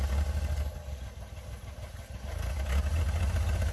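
Vehicle engine running with a low rumble, growing louder about two and a half seconds in.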